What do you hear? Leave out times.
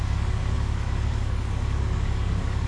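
Vehicle on the move: a steady low rumble of engine, road and wind noise.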